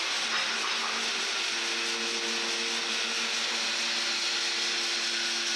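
Woodworking machinery running steadily in the shop: a constant motor whir and hum over a dense hiss, with no starts or stops.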